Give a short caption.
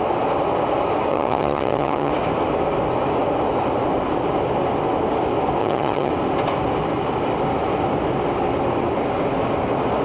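Inside a series 485 electric train car running at speed: steady wheel and running noise.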